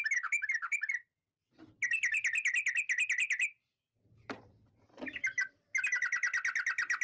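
Yellow-vented bulbul singing its rapid rolling chatter. There are three bursts of quick repeated notes, about nine a second and each lasting about a second and a half, with a couple of short single calls between the second and third bursts.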